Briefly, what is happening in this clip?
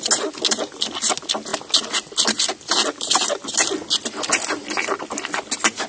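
Calf suckling milk from a rubber teat on a plastic feeder.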